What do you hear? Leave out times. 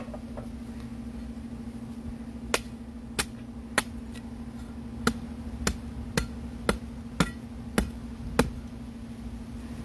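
Machete chopping the husk of a green coconut.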